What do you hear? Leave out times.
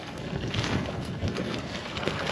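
Wind buffeting the microphone over choppy water lapping at a rocky bank.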